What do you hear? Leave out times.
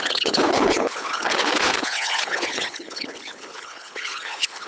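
Video audio played backwards at high speed as a rewind effect: a loud, garbled, rapidly warbling jumble in short choppy chunks.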